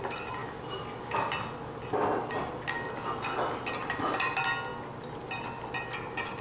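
Two dogs licking and eating frozen dog ice cream from stainless steel bowls: wet lapping with irregular clinks and knocks as tongues, teeth and muzzles hit the metal bowls and push the treats around. A few louder knocks stand out, the loudest about one and a half seconds in.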